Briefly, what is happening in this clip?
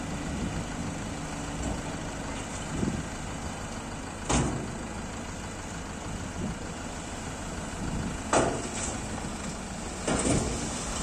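Dump truck's diesel engine running as the hydraulic hoist raises the tipper body, with several sharp knocks.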